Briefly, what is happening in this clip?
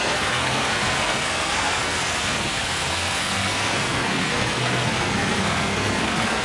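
Steady rain falling on an umbrella held just above, with traffic passing on the wet road.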